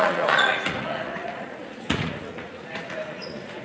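Basketball bouncing on a hardwood gym floor, several sharp bounces with the loudest about two seconds in, ringing in the large hall. Voices call out over it.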